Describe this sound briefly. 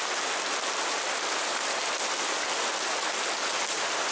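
Heavy rain falling steadily: an even hiss with faint scattered ticks of single drops.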